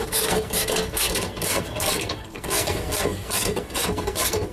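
Hand ratchet with an 8mm socket clicking in a steady run of short strokes as it tightens screws into a steel knee pan panel.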